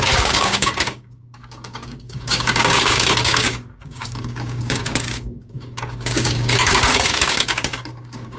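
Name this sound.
coin pusher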